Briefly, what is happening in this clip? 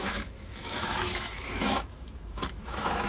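Utility knife slicing through thin plastic film laid on a board, with the film crinkling. It comes in several strokes.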